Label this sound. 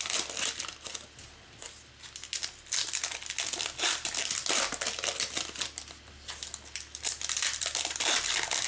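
card wrapper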